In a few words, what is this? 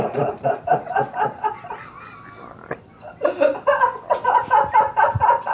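laughter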